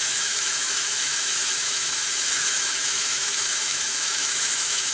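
Chicken breasts sizzling steadily in an Instant Pot's inner pot on the sauté setting.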